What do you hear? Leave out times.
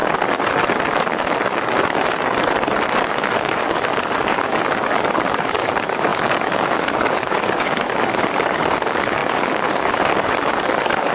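Wind and road noise on a camera mounted on the roof of a moving MPV: a steady, even rush of air and tyres at speed.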